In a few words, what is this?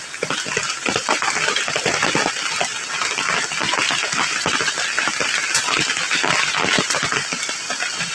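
rain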